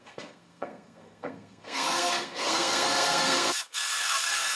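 Power drill boring a 17/64 hole into a metal pipe held in a vise, the pilot hole for a 1/4-20 tap. A few light handling clicks come first. The drill starts about two seconds in and runs steadily, stops abruptly for a moment near the end, then starts again.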